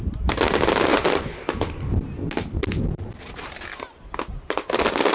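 Fireworks display: rapid volleys of bangs and crackling from many shells fired in a row, heaviest about half a second in and again near the end, over a low rumble.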